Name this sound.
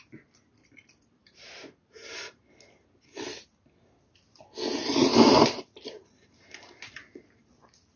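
eating noodles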